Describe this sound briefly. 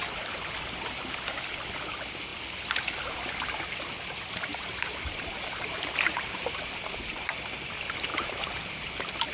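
Steady high buzz of cicadas that grows louder, over small water splashes and lapping ticks.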